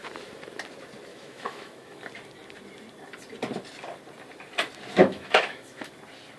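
Springer spaniel puppies scrambling about a wooden shelf unit: scattered small knocks and bumps, with three louder, sharper knocks in quick succession about four and a half seconds in.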